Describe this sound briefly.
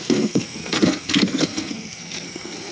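Fishing reel's spool whirring as baited line pays out on a cast.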